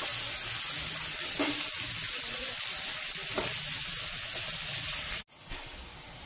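Chopped onions sizzling in hot oil in a non-stick frying pan while a spatula stirs them, with a few faint scrapes. The sizzle drops suddenly about five seconds in and carries on quieter.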